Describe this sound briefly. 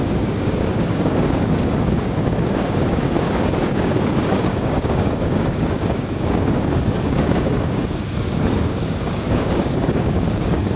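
Deutz-Fahr Agrotron TTV 620 tractor running steadily under load as it pulls a Rossetto Air Disc cultivator through the soil.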